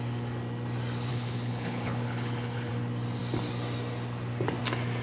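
Steady electrical mains hum of shop equipment with a faint hiss, and a few small clicks near the end.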